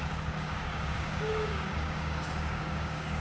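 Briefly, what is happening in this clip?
Mobile crane's diesel engine running steadily under load while it holds a modular home section on its slings.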